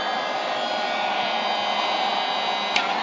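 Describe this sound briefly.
Hot air gun running steadily, blowing hot air to shrink heat-shrink tubing over a soldered cable joint, its fan noise carrying a steady whine.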